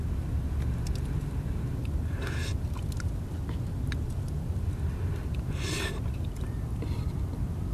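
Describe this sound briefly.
Wooden spoon stirring herbal tea in a clay pot and tea being sipped from the spoon.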